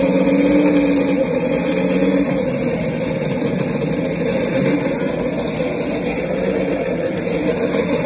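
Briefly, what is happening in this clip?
Car show ambience played back through a tablet's small speaker: vehicle engines running amid outdoor background noise.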